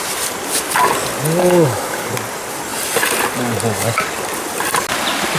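Short lengths of cut wood clacking together as a bundle is set down on grass and the sticks are arranged, giving several sharp wooden knocks, the loudest about a second in. A few short low calls that rise and fall in pitch are heard between them.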